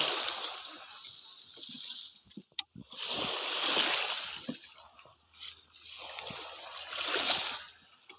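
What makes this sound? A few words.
water splashing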